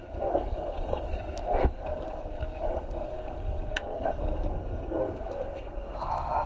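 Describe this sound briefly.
Muffled underwater pool sound picked up by a submerged camera: irregular bubbling and gurgling, with a few sharp knocks.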